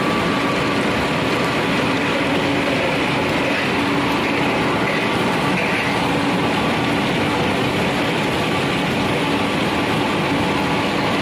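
Pellet mill machinery running in a factory hall: a loud, steady mechanical din with a few constant hum tones and no change throughout.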